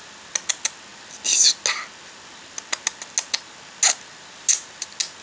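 A short whispered sound about one and a half seconds in, among a scattered series of sharp little clicks and taps, the loudest near the end.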